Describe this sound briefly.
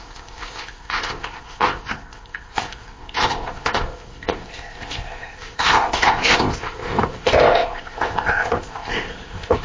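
Irregular knocks, clatters and rustling.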